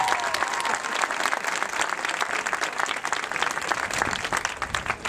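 Crowd of spectators applauding, a dense patter of clapping that thins out near the end.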